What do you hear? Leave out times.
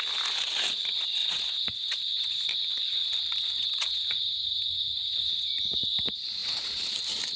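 Insects buzzing in a steady, high-pitched chorus, with a few short crackles of dry leaves as a mushroom is picked from the leaf litter.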